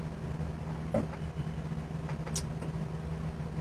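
A steady low hum runs underneath, with a few faint clicks. A short spoken "yeah" comes about a second in.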